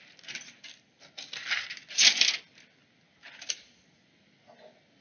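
A few short rustles and light clinks of small objects and paper being handled on a desk, the loudest about two seconds in.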